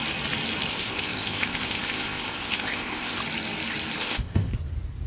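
A jet of water spraying and splashing onto a dog's fur and the concrete under it, a steady hiss that cuts off sharply about four seconds in. A low rumble follows.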